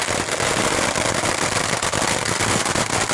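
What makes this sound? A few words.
firecrackers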